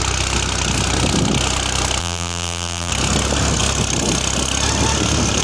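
New Holland 3630 tractor's three-cylinder diesel engine running steadily as the tractor climbs a steep dirt mound. Near the end the engine sound breaks off abruptly.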